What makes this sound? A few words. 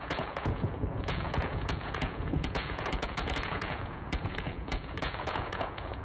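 fireworks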